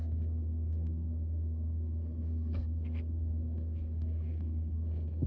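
Steady low electrical hum, with soft rustling and scratching as a foam squishy toy is handled against bedding, and a small click near the end.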